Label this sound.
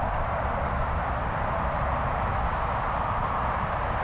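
outdoor ambience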